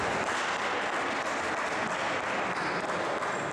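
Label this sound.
crowd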